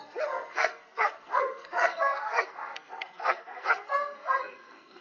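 Black dog barking repeatedly at a helper in a hiding blind, about two barks a second, fading near the end: the bark-and-hold of protection training.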